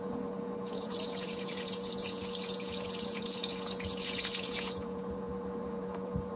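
Water splashing and sloshing as a hand stirs paper pulp in a plastic tub of water, starting about a second in and lasting about four seconds.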